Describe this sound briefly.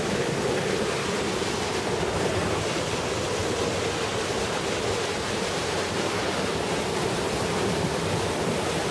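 Tunnel Falls on Eagle Creek, a waterfall, rushing steadily into the pool below: a constant, even roar of falling water.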